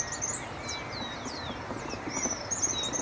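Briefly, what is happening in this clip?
Wild songbirds singing in a field recording of natural ambience.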